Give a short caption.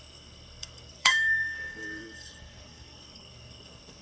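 Crickets chirping steadily.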